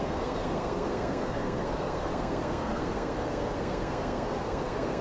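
Steady rush of creek water running over a shallow rocky riffle.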